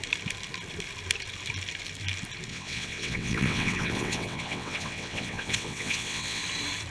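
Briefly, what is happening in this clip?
Scuba regulator breathing picked up underwater: hissing inhalations and several rushes of exhaled bubbles.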